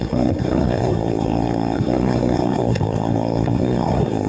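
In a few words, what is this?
kitten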